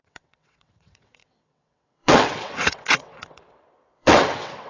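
Chapuis ROLS straight-pull rifle fired twice, about two seconds apart, each shot ringing out with a long echo. After each shot come two sharp metallic clicks as the straight-pull bolt is worked back and forward to chamber the next round.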